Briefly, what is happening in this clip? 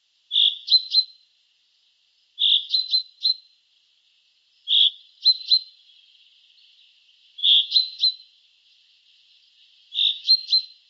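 Birdsong.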